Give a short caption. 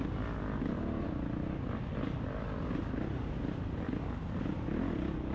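Off-road motorcycle engine heard from the rider's helmet camera, revving up and down in short bursts over a slow, rutted trail.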